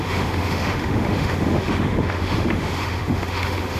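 Steady outdoor wind noise on the microphone over a constant low hum, with faint footsteps on a paved path.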